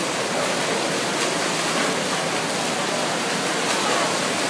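Many swimmers splashing and kicking through the water of an indoor pool, a steady, continuous wash of splashing.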